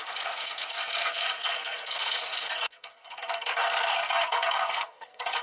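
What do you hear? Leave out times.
Hand scraping of hardened undercoating off the rusty sheet steel of a 1974 Ford F250 cab, in irregular rasping strokes broken by short pauses.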